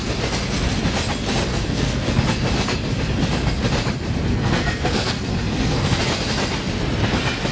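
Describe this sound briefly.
A BNSF freight train of empty intermodal well cars passes close by, a steady loud rumble with a rapid clickety-clack of steel wheels on the rails.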